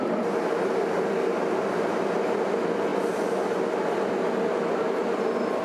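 MBTA Red Line subway train running alongside the platform: a steady rumble with a constant motor hum. A faint high-pitched squeal comes in near the end.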